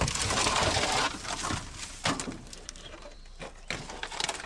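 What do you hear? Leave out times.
Irregular cracking and crunching, as of brittle material breaking.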